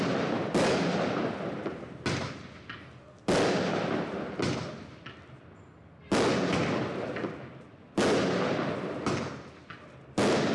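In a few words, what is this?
fireworks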